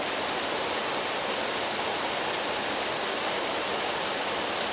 On the bridge over the Neglinka river. You can hear the water rushing. Day. Warm winter.